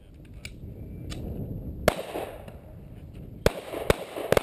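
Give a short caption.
Pistol shots fired during an IDPA stage, each with a short echo.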